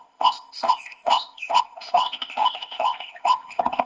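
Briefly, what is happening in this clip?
Lure-call recording of paddy-field rails (watercock, white-breasted waterhen and crake).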